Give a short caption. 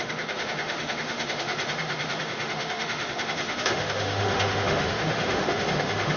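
1988 Wiatka 14 front-loading washing machine in its wash phase.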